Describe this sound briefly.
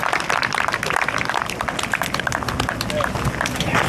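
Crowd applause.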